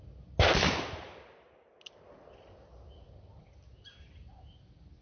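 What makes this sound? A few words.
revolver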